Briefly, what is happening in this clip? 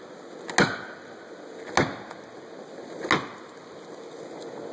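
Chainsaw running, its engine revved up and down as it cuts.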